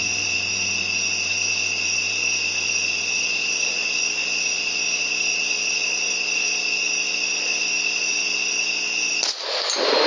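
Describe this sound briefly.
A steady chorus of night insects such as crickets.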